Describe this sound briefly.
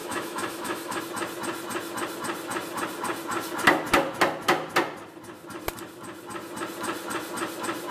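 Power hammer striking a red-hot steel bar held in a V-jaw tong jig, in two quick runs of blows.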